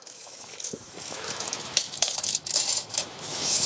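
Steel tape measure being pulled out, its metal blade making a run of small clicks and rattles, with a hiss that grows louder in the last second as the blade is drawn out further.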